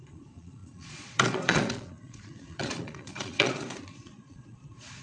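Several dull knocks and clatters, about five, spaced unevenly through the seconds, as kitchenware is handled at the stove beside a frying pan. The loudest comes near the end.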